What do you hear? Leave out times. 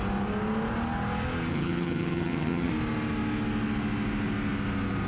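BMW N52B30 three-litre naturally aspirated straight-six in an E86 Z4 Coupe 3.0si, driven hard on the road, its pitch rising as it revs and dropping back at each gear change, over and over.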